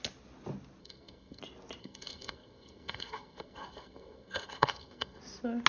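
A DVD case and its cover being handled: soft plastic rustling and scattered light clicks, with a few louder handling noises a little before four and a half seconds in and a sharp click near the end.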